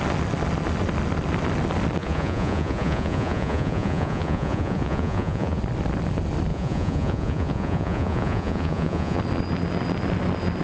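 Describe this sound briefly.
DJI Phantom 1 quadcopter's motors and propellers humming steadily as heard from the camera mounted on the drone, with wind buffeting the microphone.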